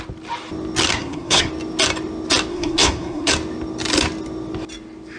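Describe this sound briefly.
Chef's knife chopping vegetables on a wooden cutting board.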